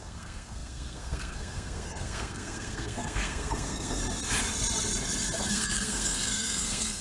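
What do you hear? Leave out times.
Steam locomotive passing close by.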